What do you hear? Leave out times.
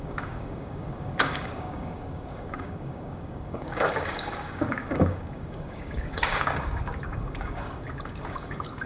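Transmission oil splashing and dripping as the CVT oil pan of a 2011 Toyota RAV4 is lowered off the gearbox with oil still in it.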